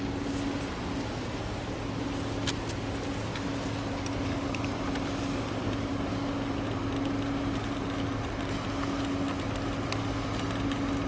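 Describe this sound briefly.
Steady low drone of a container ship's engines and machinery passing close by, with a hum that holds one pitch.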